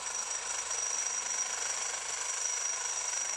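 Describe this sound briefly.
Reciprocating saw with a Diablo Steel Demon blade cutting through black steel pipe: a steady, very noisy metal-on-metal sawing with a high whine running through it.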